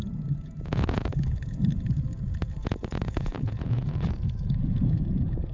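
Muffled underwater rumble picked up by a camera held below the sea surface, with two bursts of crackling, rushing water about half a second in and from about two and a half seconds in.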